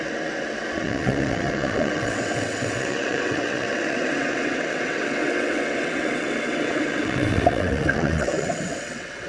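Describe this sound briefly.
Scuba diver breathing through a regulator underwater.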